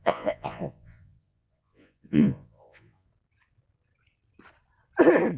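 A man's voice: three short spoken utterances, each falling in pitch, spaced a couple of seconds apart.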